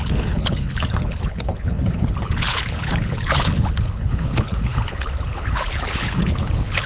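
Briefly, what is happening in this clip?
Wind buffeting the microphone in a steady low rumble, with irregular slaps and knocks of small waves against a fishing kayak's hull.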